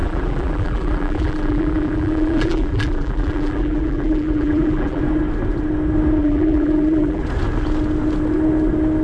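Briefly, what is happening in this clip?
Ninebot Max G30P electric scooter riding at a steady speed: a steady whine from its hub motor over a low rumble of tyres on pavement and wind.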